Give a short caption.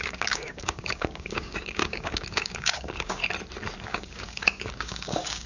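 Close-miked chewing and biting of soy-sauce-marinated raw shrimp (ganjang saeu-jang), with many small clicks and crackles of the mouth and food.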